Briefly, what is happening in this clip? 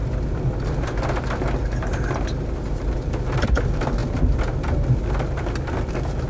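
Wind rumbling on the microphone, a steady low rumble with scattered ticks and clicks.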